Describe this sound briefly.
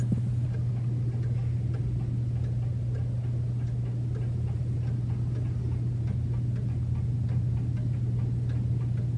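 Antique German pendulum wall clock ticking steadily over a steady low hum.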